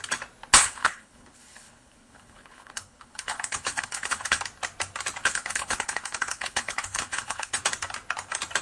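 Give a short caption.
IBM Model M13 buckling-spring keyboard keys clicking loudly under typing. A few scattered key clicks come first, one of them much louder.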